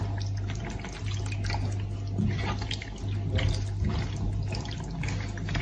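Rigatoni being stirred into a thick tomato and mince sauce in a frying pan with a spoon: soft wet squelches with scattered light clicks, one sharper tick about two and a half seconds in, over a steady low hum.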